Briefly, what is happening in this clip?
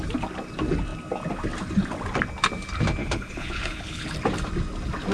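Wind on the microphone and water sloshing against a fishing boat's hull, with a few light clicks and knocks.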